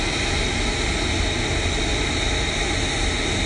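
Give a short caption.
F-35B's Pratt & Whitney F135 jet engine running steadily while the jet stands still on deck: a constant high whine over a loud, even rush.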